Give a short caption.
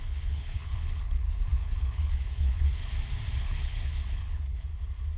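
Wind buffeting an action camera's microphone during a tandem parachute descent under an open canopy: a constant low rumble with a fainter airy hiss above it.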